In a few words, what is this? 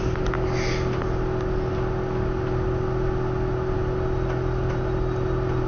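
elevator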